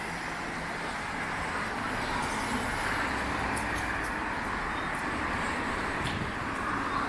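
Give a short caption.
City street ambience: a steady wash of road traffic noise from passing cars.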